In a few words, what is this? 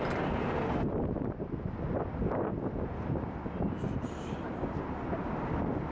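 street ambience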